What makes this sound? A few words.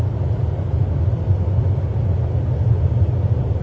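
car interior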